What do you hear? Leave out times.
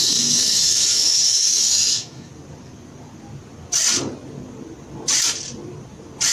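Small servo motors on a remote-controlled robot car's gripper arm whirring.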